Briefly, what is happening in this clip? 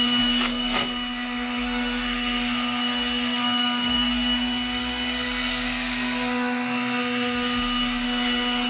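Electric square-pad palm sander running steadily as it sands a wooden bar top: an even motor hum over the hiss of sandpaper on wood.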